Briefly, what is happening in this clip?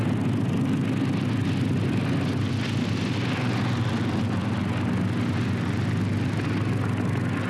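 Avro Lancaster bomber's four Rolls-Royce Merlin piston engines running with a steady drone as it touches down and rolls along the runway.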